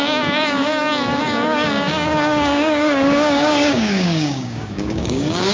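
Racing long-tail boat engine running at high revs as the boat passes close by. The pitch wavers, then drops steeply about four seconds in as the boat goes past, and a second engine tone rises and holds near the end.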